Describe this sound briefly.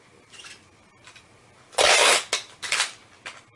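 Packing tape pulled off a handheld tape gun to seal a cardboard box.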